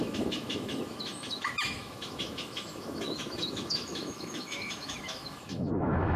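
Rapid ticking calls from grey heron chicks, about six a second, with one louder, sharper call just under two seconds in. Near the end the calls cut off and a whoosh swells up in their place.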